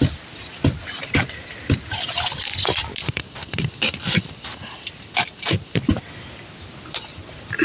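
Knife slicing raw radishes against a steel bowl: faint, irregular light clicks and taps.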